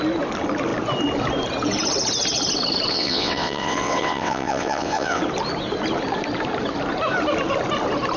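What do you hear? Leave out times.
Birds calling outdoors.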